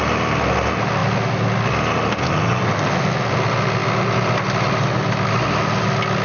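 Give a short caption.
Modified Suzuki Samurai off-road buggy's engine running steadily while its front wheel rests on the crushed bonnet of a car.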